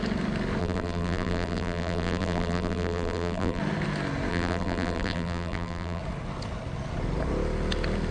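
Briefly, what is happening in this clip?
Motorcycle engine running under way.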